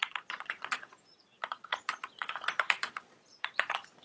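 Typing on a computer keyboard: a quick run of keystroke clicks, a short pause just after a second in, then a longer, denser run.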